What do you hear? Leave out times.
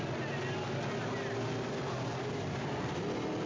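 Several dirt-track modified race cars running together around the oval, their engines making a steady, overlapping drone.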